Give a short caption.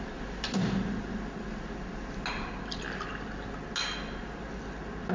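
A drink being poured from a bottle into a glass, with several sharp clinks and knocks of glass on a table.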